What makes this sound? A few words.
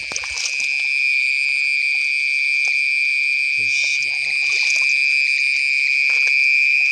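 insects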